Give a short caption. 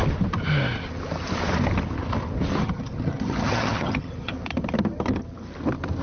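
Kayak on the water: water swooshing and splashing in surges, with scattered knocks against the plastic hull.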